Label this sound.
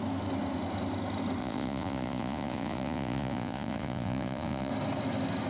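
diesel locomotive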